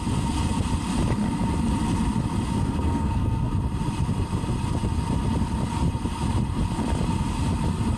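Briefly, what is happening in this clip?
Wind rushing and buffeting over the action camera's microphone as a bike descends a paved road, mixed with tyre noise on the asphalt.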